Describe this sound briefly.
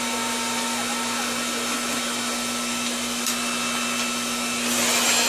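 Smithy combination lathe-mill running with a steady motor hum.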